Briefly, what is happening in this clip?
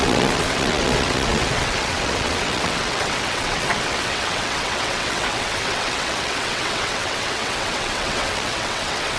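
Thunderstorm: steady rain with several rolls of thunder.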